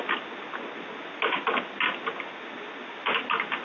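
Computer keyboard typing, faint: three short runs of keystrokes, near the start, around the middle and near the end, as a short text entry is typed.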